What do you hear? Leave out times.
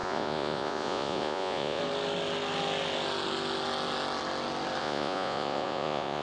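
A 468 cubic-inch big-block Chevrolet V8 inboard in a flatbottom ski boat runs hard at speed, a steady engine note with a hiss of water spray.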